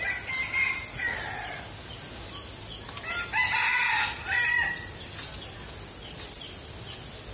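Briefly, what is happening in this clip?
Rooster crowing several times, faintly.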